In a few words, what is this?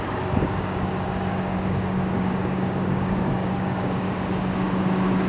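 tractor engine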